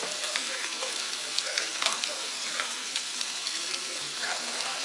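Gopchang sizzling in a hot pan: a low, steady crackling hiss with scattered small pops.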